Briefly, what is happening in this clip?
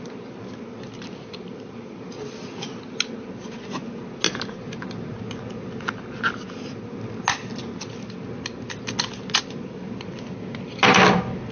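Hands working a metal CO2 airsoft revolver.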